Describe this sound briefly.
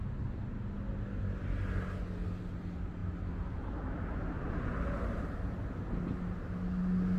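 Road traffic passing steadily.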